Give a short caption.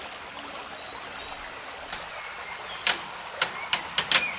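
Steady trickle of water with birds chirping.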